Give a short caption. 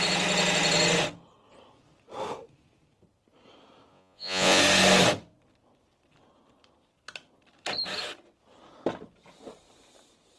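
Cordless drill turning a homemade drill-rod counterbore, cutting a counterbore around a bolt hole in the flange of a metal casting.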